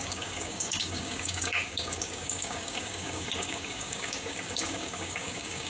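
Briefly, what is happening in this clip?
Zucchini and carrot fritters frying in hot oil in a wok.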